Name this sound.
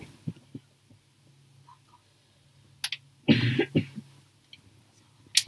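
cough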